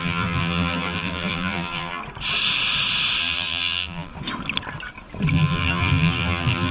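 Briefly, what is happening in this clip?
Scuba diver breathing through a regulator, heard underwater.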